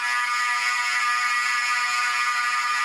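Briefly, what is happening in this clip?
Building fire alarm sounding very loudly: a continuous, harsh buzzing tone held without a break.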